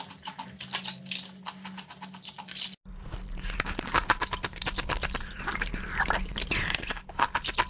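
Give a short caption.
Ice being bitten and chewed close to the microphone: dense crisp cracking and crunching, in a string of short takes that break off abruptly several times, each with its own faint low hum underneath.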